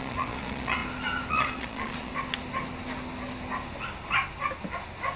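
A dog yipping and barking in short repeated bursts, mixed with clinks of steel transmission gears and shafts being handled. A low steady hum stops about two-thirds of the way through.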